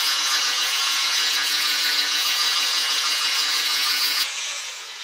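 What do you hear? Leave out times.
Angle grinder grinding a steel hammer head clamped in a vise.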